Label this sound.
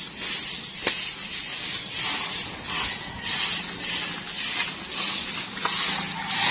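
footsteps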